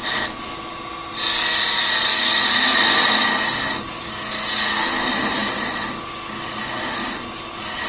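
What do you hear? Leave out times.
A small spindle gouge cutting the tip of a wooden finial spinning on a lathe, in a series of short passes. A high whine sounds during the cuts and rises slightly over the longer ones.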